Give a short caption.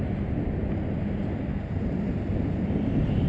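Wind buffeting the microphone as a steady low rumble.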